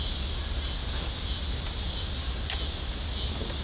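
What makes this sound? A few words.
insects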